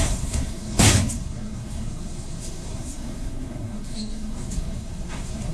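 Steady low electric running hum inside a Kiev-12.03 trolleybus, with two loud sharp bangs about a second apart near the start.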